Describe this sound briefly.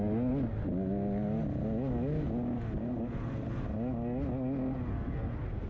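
Dirt bike engine heard up close from the rider's own bike, its pitch climbing and dropping again and again as the throttle is opened and closed and the gears change around the track.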